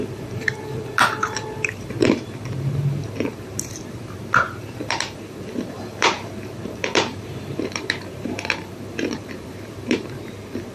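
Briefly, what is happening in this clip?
Bombay-brand slate pencils being bitten and chewed.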